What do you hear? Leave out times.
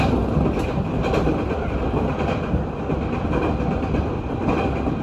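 Jōshin Electric Railway electric train running along the track, its wheels clicking over rail joints.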